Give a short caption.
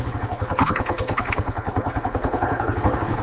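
Motorcycle engine running at low speed, swelling louder several times as the throttle is opened.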